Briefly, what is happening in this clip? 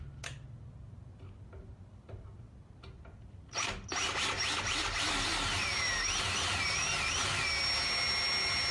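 Power drill boring bolt holes through a metal boat-trailer tongue for a swing-away hinge.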